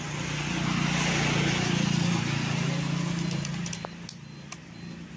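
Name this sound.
traffic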